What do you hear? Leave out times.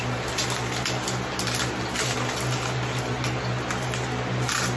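Irregular small crackles and clicks of a snack being unwrapped and eaten, over a steady low hum.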